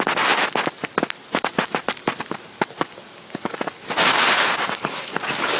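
A boxer and a shaggy black dog play-wrestling: a quick, irregular patter of clicks and taps from paws and claws, with a longer stretch of noisy scuffling from about four seconds in as they tangle together.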